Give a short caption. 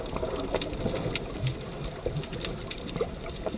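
Underwater sound through a GoPro's waterproof housing.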